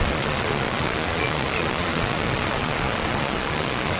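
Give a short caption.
Steady hiss of wind outdoors.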